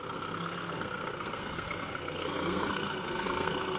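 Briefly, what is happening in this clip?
Kubota M6040SU tractor's diesel engine running as its front blade pushes loose soil, with a few short knocks.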